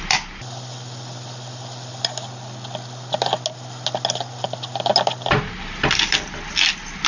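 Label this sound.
cooking utensils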